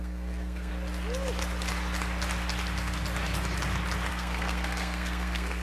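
Congregation applauding faintly, the clapping building up from about half a second in and then holding steady. A steady low electrical hum runs underneath.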